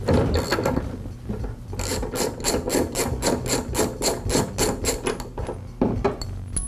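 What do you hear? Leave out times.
Socket ratchet wrench clicking as an old spark plug is unscrewed from a small engine. Uneven clicks come first.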